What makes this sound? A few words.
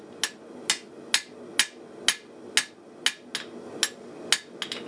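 forging hammer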